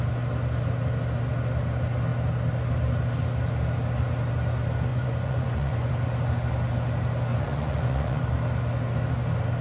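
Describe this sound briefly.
Kitchen range hood fan running.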